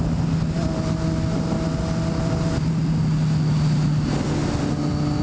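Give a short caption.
Motorcycle engine pulling steadily under way, with wind rushing over the microphone.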